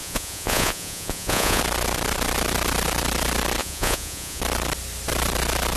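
Hiss of static over a low mains hum, the hiss switching abruptly on and off several times with a few short clicks: noise from an old analogue videotape recording.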